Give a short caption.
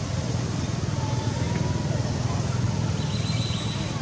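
Steady low outdoor background rumble.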